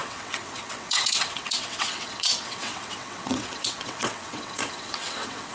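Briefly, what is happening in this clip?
Scattered sharp clicks and taps of a handheld craft glue-dot dispenser being pressed down to lay glue dots on burlap over a cutting mat.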